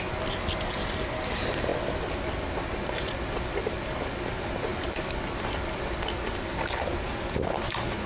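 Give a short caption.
A man biting and chewing a double quarter-pound cheeseburger, faint, with many short wet mouth clicks and smacks spread through it. A weak steady hum sits underneath.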